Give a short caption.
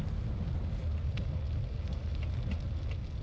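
Steady low wind rumble on the microphone of a camera riding along on a moving bicycle, with scattered small clicks and rattles as it rolls over the rough, potholed dirt road.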